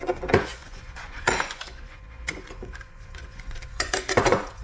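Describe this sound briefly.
Scattered clinks and taps of a steel ruler and utility knife being handled against a glass cutting board while a strip of protective film is lined up and cut, over a steady electrical hum.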